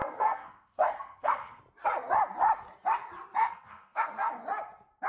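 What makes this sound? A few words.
dog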